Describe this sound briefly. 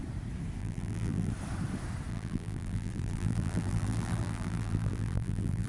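Wind buffeting the microphone in a steady low rumble, over surf breaking and washing up the sand.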